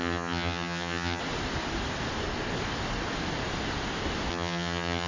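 The Zambezi River rushing through white-water rapids beneath Victoria Falls, a steady unbroken rush of water.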